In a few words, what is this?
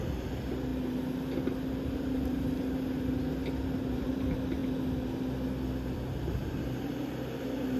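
backhoe engine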